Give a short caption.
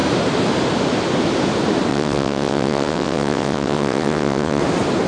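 Ocean surf breaking on a sandy beach: a steady rushing wash of waves.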